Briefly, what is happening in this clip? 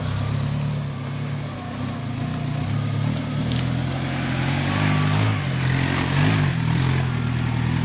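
Suzuki Samurai 4x4's engine labouring in low gear as it crawls over rough off-road ground, its pitch rising and falling with the throttle.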